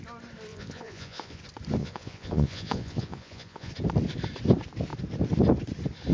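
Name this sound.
footsteps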